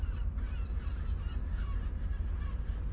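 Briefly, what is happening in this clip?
A flock of birds calling: many short, overlapping calls throughout, over a steady low rumble.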